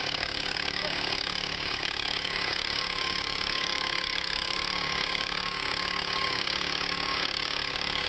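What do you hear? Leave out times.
Small gasoline engine of a two-man power earth auger running steadily under load as the auger bores into the ground.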